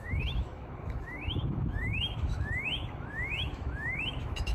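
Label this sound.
cardinal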